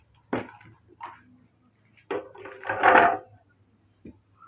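Chopped carrot pieces going into a plastic blender jar, with knocks of the plastic lid and cup: a few separate clicks and clatters, then a longer rattle about three seconds in as the pieces are tipped in.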